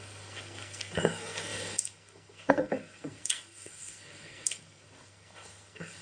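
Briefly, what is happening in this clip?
Mouth sounds of drinking beer from a stemmed glass: a sip, swallowing and lip smacking.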